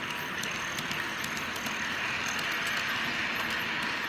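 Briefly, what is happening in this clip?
Wheels of a long H0 scale model freight train rolling over the layout's track: a steady rolling clatter with faint clicks.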